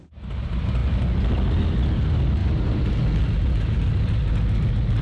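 Harley-Davidson touring motorcycle's V-twin engine idling: a loud, steady low sound that starts just after a brief drop at the very beginning.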